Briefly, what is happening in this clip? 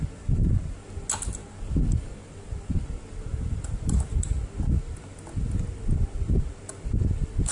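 Small metal clicks and scrapes of pliers and a thin pick working at the gear inside a hand drill's gear-head housing, a few sharper clicks standing out, over uneven low rumbling.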